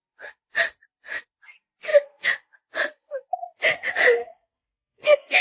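A young woman sobbing: a string of short, breathy gasping sobs, with a brief whimper about halfway through.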